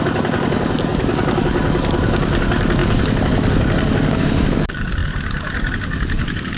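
Single-cylinder diesel engine of a two-wheel walking tractor running under load, hauling a loaded trailer through deep mud, with a fast steady chugging. About five seconds in, the sound changes abruptly to another such tractor engine, duller and with less of its middle range.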